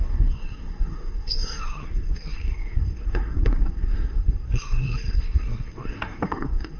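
A flock of fish-eating river birds, which the angler calls gulls, calling over and over: short, overlapping calls that fall and waver in pitch, over a low rumble.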